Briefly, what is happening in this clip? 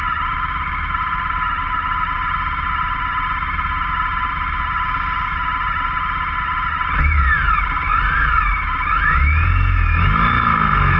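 A vehicle engine idling steadily.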